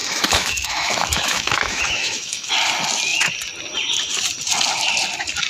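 Footsteps crunching and clattering through dry leaf litter and loose stones, with a sharp click about one and a half seconds in.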